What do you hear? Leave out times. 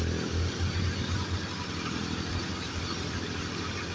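Motorcycle engine running steadily while riding, over a constant hiss of rain and wet tyres on the road.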